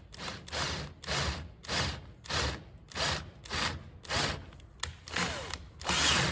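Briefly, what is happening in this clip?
Cordless drill turning a thread tap into a freshly drilled hole in an aluminium part, cutting the thread.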